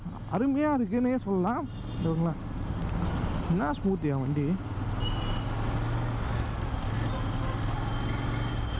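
Royal Enfield Interceptor 650's parallel-twin engine running steadily while riding in traffic, a low drone with wind and road noise heard from the saddle. A voice talks over it in short stretches near the start, about three and a half seconds in, and again at the end.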